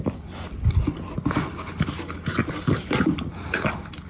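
American bully puppy chewing and licking up leftover spilled food, heard as faint, irregular short clicks of her mouth and jaws.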